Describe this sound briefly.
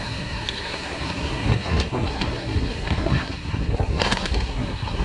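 Wind noise on an action camera's microphone as a mountain bike rides down a rough forest dirt trail, with the steady rumble and rattle of the bike over the ground. Now and then there is a sharp knock from a bump.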